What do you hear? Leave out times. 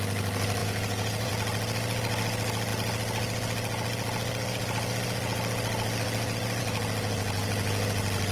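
Porsche 804's air-cooled 1.5-litre flat-eight racing engine idling steadily as the throttle linkage on its carburettors is worked by hand.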